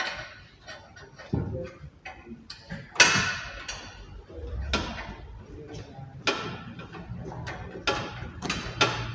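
Irregular metallic clicks and clinks of hand tools working on a car's underside, about one or two a second, the loudest about two and a half seconds in.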